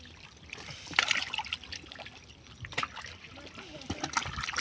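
Light splashing and trickling in shallow, muddy pond water, stirred by wriggling snakehead fish and a person wading. A few sharper splashes come about one and three seconds in.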